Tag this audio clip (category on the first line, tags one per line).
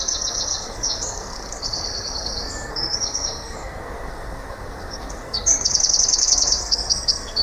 Soundscapes > Nature
field-recording
nature
alice-holt-forest
natural-soundscape
meadow
soundscape
phenological-recording
raspberry-pi